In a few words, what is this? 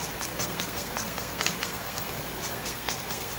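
pencil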